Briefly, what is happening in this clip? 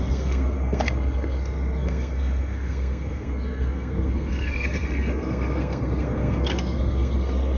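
Outdoor ambience.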